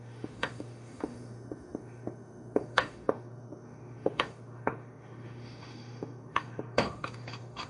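Kitchen prep sounds: a knife chopping nuts on a plastic cutting board and a wooden spoon stirring batter in a glass mixing bowl, giving irregular sharp knocks and taps that come faster near the end. A low steady hum runs underneath.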